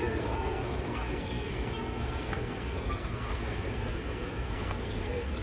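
Outdoor park ambience: a steady low rumble with a few faint, short high bird chirps.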